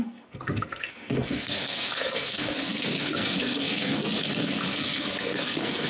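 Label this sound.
faucet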